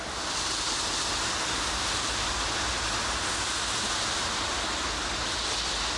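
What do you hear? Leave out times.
Small diesel shunting locomotive approaching with a short freight train.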